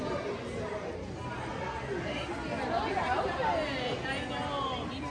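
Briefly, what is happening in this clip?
Crowd chatter: many people talking over one another, with no single clear voice.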